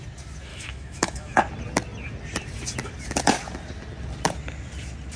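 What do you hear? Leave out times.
Sharp knocks of cricket net practice, a cricket ball striking the bat and bouncing on the concrete pitch, about a dozen at uneven intervals.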